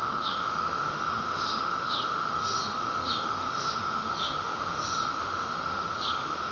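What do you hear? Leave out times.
Steady, unbroken drone of a chorus of Brood II periodical cicadas.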